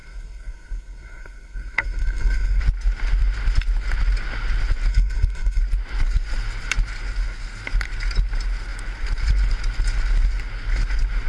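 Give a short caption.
Mountain bike descending a rough dirt downhill trail, heard through a helmet-mounted GoPro: heavy wind rumble on the microphone with tyre noise and a dense run of rattling knocks from the bike.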